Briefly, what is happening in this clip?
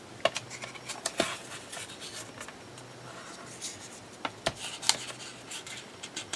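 Paper being handled and smoothed down by hand on a cutting mat.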